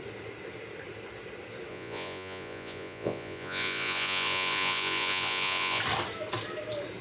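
A water tap running for about two and a half seconds, starting about three and a half seconds in and cutting off sharply, followed by a few light clicks and knocks.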